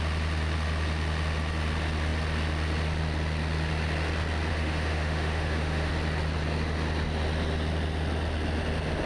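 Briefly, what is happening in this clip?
Tecnam P92 ultralight's engine running steadily.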